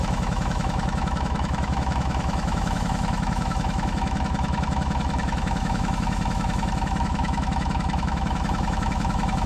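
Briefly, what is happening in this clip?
A boat's engine running at a steady speed: a loud, unchanging drone with a fast, even thrum low down and a steady hum above it.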